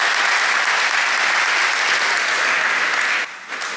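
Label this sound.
applause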